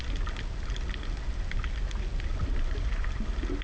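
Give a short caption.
Underwater ambience heard through a submerged camera: a steady low rumble of moving water, with scattered faint clicks and crackles throughout.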